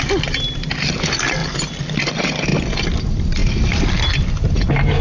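A hand digging tool scraping through dirt and knocking against buried glass bottles, with scattered clinks and small knocks throughout and a couple of brief glassy pings.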